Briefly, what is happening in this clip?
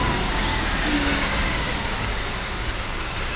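Electric power awning motor on a travel trailer running steadily as the awning rolls back in.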